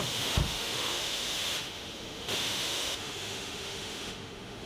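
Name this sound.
pressure washer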